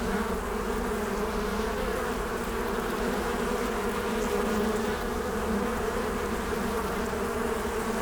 Friedhof Columbiadamm, Berlin - busy bee hive
late summer afternoon, busy bee hive at graveyard Friedhof Columbiadamm, Berlin
Some bees are investigating the wind screen closely.
(Sony PCM D50, Primo EM172)